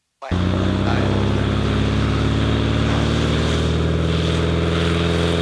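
Cessna 180's six-cylinder Continental O-470 engine and propeller at takeoff power during the takeoff roll. The sound comes in abruptly about half a second in and holds a loud, steady drone whose pitch rises slightly as the aircraft gathers speed.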